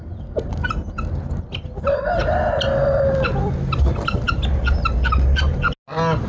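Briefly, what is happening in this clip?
Chickens clucking with scattered short calls.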